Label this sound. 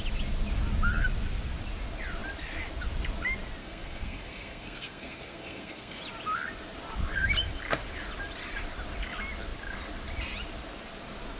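bird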